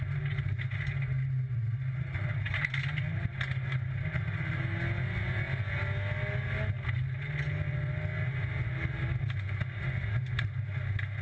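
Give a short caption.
Rally car's engine heard from inside the cabin at full stage pace, its pitch climbing as it revs out and dropping back at each gear change.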